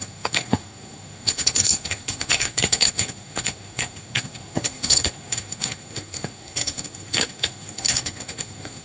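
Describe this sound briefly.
A kitten chewing dry cat kibble, an irregular run of small crisp crunches and clicks.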